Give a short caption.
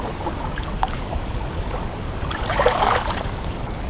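Small waves lapping and gurgling at the shore.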